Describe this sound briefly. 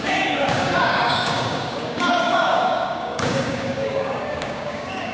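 A basketball is dribbled and bounced on an indoor court, with repeated short thuds. Unclear voices of players and spectators carry over it, echoing in a large hall.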